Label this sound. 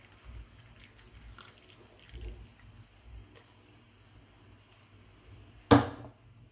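pouring liquid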